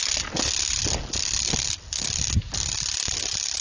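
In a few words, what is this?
grasshopper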